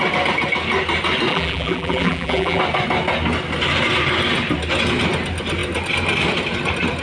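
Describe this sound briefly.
Komatsu hydraulic excavators working, their diesel engines running steadily under a dense, irregular clatter of knocks and scraping from buckets digging and dropping soil and rock.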